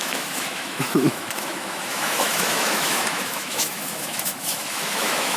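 Steady hiss of small waves washing on a sandy beach, with a brief low grunt about a second in and a few light clicks.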